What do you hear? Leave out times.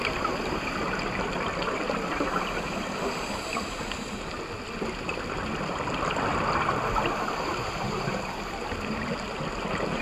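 Underwater sound through a dive camera's housing.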